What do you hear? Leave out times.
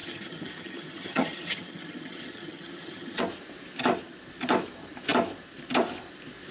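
Kitchen knife chopping a shallot on a plastic cutting board.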